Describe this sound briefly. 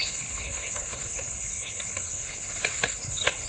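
Natural ambience: wild birds giving many short calls that sweep down in pitch, over a steady high-pitched insect drone, with scattered sharp clicks.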